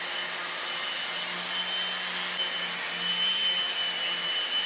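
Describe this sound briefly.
A few knocks as a cutting board is set into a wooden router sled.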